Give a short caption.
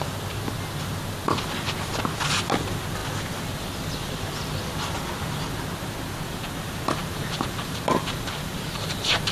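Tennis ball being hit with rackets in rally play.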